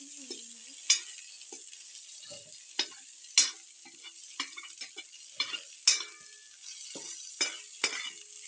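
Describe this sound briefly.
Sliced onions frying in oil in a metal kadai, a steady sizzle while a metal ladle scrapes and taps the pan in irregular strokes; the onions are almost light brown.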